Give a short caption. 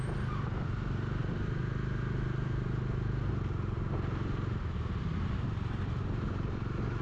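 Motorcycle engine running steadily while riding along the road, with a low hum and road noise.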